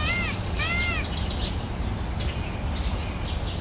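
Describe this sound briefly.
Small birds chirping all around over a steady low rumble.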